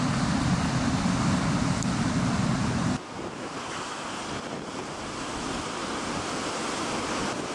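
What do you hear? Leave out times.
Storm surf breaking and churning, with wind rumbling on the microphone.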